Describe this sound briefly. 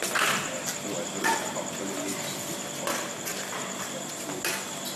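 Badminton rackets striking a shuttlecock in a slow rally.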